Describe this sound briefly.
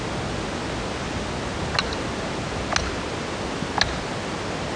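A hatchet chopping a hole through lake ice for ice fishing.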